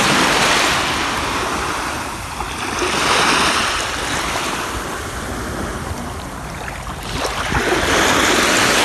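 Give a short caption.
Small sea waves washing up on a sandy beach: three swells of surf that rise and fade.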